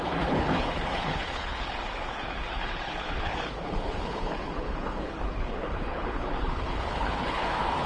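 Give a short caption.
Diesel engines of a Volvo tracked excavator and a Volvo articulated dump truck running.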